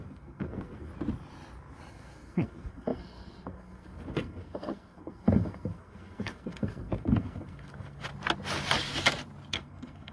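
Scattered knocks and thumps of a plastic fish measuring board and a freshly caught snook being handled on a kayak, with a brief hissing rustle about eight and a half seconds in.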